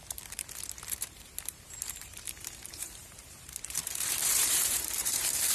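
Rustling of forest undergrowth and leaf litter: scattered light crackles, then a louder, longer rustling in the last two seconds.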